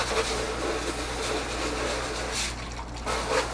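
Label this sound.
sink sprayer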